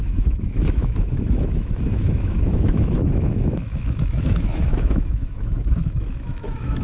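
Mountain bike descending rough dirt and rock trail: wind buffeting the microphone and tyres rolling over the ground, with constant irregular rattles and knocks from the bike as it rides over rocks and roots.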